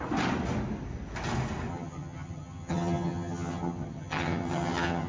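About six sudden metallic clanks and knocks, some close together, from work on a car-carrier rail wagon as cars are secured on the deck, over a low steady rumble.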